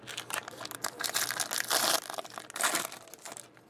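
Foil trading-card pack wrapper crinkling and crackling in the hands as the pack is opened and the cards pulled out. The crackling is loudest about halfway through and again near the three-second mark.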